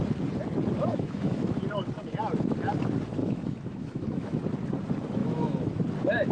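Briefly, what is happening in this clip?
Steady wind on the microphone and lake water rushing along the hull of a small sailboat under sail, with short snatches of voices now and then.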